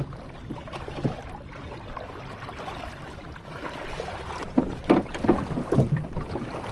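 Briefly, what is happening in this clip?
Shallow water sloshing and splashing as an aluminium dinghy is hauled onto its boat trailer.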